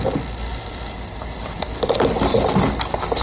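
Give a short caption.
Two tabby kittens play-fighting: soft patter and scuffling of small paws and bodies on artificial turf and a rope basket.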